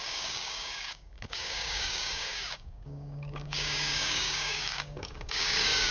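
Cordless Makita drill boring pocket holes into a pine board through a pocket-hole jig, in four short runs about a second each. In each run the whine dips in pitch as the step bit bites into the wood and then rises again.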